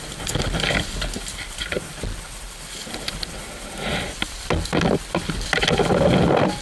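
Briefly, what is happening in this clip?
Leaves and branches rustling, crackling and snapping as undergrowth is pushed through and cleared close to the microphone.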